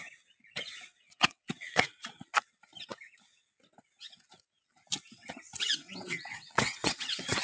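Footsteps of several runners slapping on concrete steps, scattered strikes at first, then faster and louder from about five seconds in as the runners come close.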